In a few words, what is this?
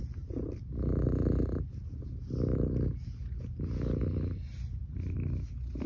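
cat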